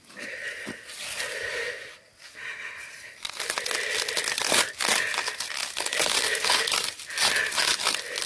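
Loose rock fragments and gravel crunching, scraping and clicking as a hand digs through crystal-bearing debris at a quartz vein. A quiet start gives way, about three seconds in, to a busy run of sharp clicks and crunches.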